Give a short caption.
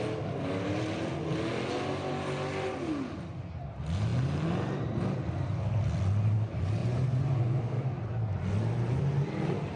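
Demolition-derby car engines revving, several at once, their pitch climbing and falling again and again.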